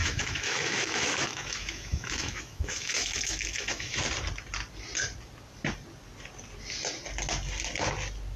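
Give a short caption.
Plastic courier mailer bag and its packing wrap being torn open and crinkled by hand.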